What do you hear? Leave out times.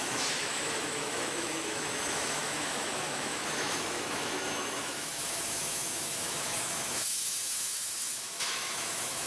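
CNC laser cutting head cutting a steel sheet for saw-blade blanks.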